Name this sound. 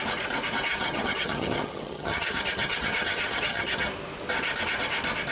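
scratch-off ticket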